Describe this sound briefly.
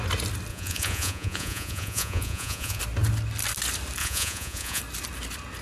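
Floam slime full of foam beads being squeezed and pressed between the hands: irregular crackling and crunching of the beads in the sticky slime.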